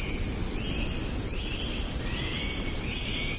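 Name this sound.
insects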